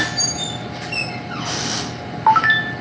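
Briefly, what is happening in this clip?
A few faint, sharp kitchenware clinks, three in all, each ringing briefly, with a short soft hiss between the last two, over a faint steady hum.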